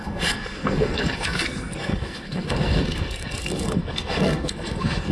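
Wind buffeting the microphone aboard a small fishing boat, a steady low rumble, with a few sharp clicks and knocks scattered through it.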